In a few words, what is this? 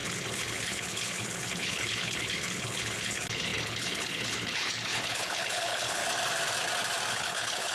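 marbles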